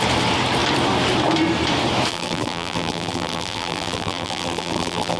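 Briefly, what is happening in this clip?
Commercial kitchen work: metal utensils clinking and tapping against pans and dishes over a steady hiss and hum.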